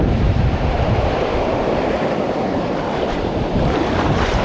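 Fast-flowing river rushing over rapids, with wind rumbling on the microphone.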